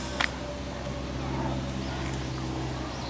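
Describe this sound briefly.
Outdoor garden ambience.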